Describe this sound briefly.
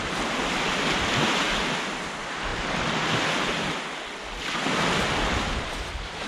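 Small waves breaking and washing up a sand beach.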